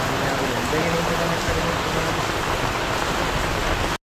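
Heavy rain falling on wet paved ground, a steady hiss that starts suddenly just after the start, with a voice faintly beneath it.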